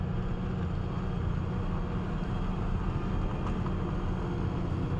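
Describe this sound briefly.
Truck engine running steadily under load with road noise, climbing a rough dirt road.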